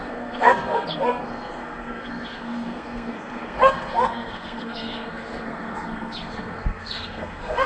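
A dog giving short, high, pitched calls in three groups of two or three, a few seconds apart, over a steady background hiss.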